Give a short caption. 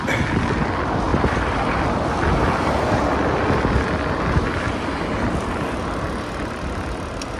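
Road traffic passing on a busy main road, with wind noise on the microphone from riding. Several vehicles swell past and fade over a steady low rumble.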